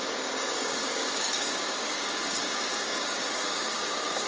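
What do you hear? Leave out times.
A steady rushing hiss, like a forge or torch burner heating steel.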